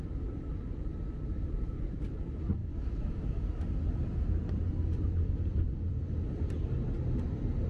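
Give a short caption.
Airliner cabin noise heard from a window seat on approach.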